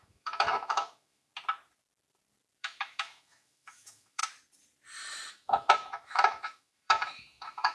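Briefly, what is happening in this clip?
Light metallic clicks and clinks of a small chain sprocket being handled and fitted onto its shaft on a steel mounting plate, coming in quick clusters of taps.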